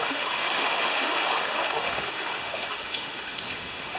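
Flowing river water rippling and trickling, a little louder in the first half.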